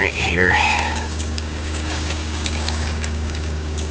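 A brief muttered sound of voice about half a second in, then faint scattered ticks and rustles of gloved hands working a wire snare onto a fir limb, over a steady low hum.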